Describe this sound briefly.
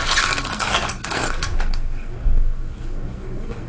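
Foil trading-card pack wrappers crinkling as packs are torn open, with the cards clicking and sliding against each other as they are handled. The crinkling comes in three spells.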